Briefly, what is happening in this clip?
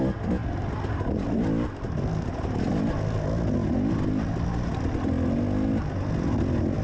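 KTM 300 XC two-stroke dirt bike engine running hard on a trail ride.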